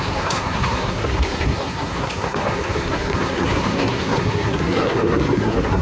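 Motorcycle riding over a loose gravel road: a steady rushing noise of wind and tyres on stones, with scattered sharp clicks of gravel. It cuts off suddenly near the end.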